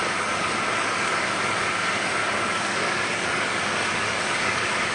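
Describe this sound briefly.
FMWorld WD102PRO crawler rice combine harvester running steadily under load as it cuts and threshes standing rice: a continuous engine drone mixed with the noise of the working machinery.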